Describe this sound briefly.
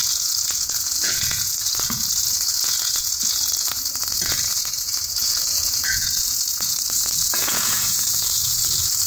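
Batter-coated okra fritters sizzling steadily as they shallow-fry in oil in a karai. Scattered clicks and scrapes of a metal spatula on the pan come through as the fritters are turned over.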